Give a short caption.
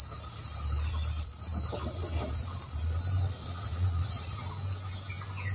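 Steady high insect trilling.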